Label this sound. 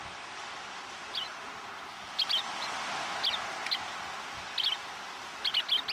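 shorebird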